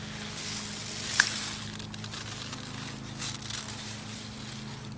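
Snow pea vines and leaves rustling faintly as pods are picked by hand, with one short sharp click about one and a half seconds in, over a faint steady low hum.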